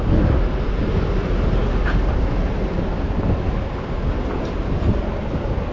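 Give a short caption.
Busy city street ambience.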